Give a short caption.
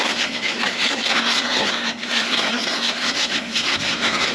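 Paper towel rubbing and crinkling against the brass parts of an old Diebold safe combination lock as they are wiped clean.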